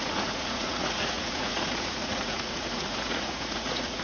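Pot of instant ramyun noodles boiling, a steady bubbling hiss, as a wooden spoon stirs the noodles.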